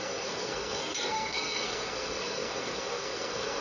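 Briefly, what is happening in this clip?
Eating utensils clinking against bowls and dishes a few times.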